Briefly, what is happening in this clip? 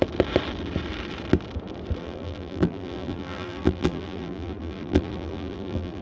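Aerial fireworks display.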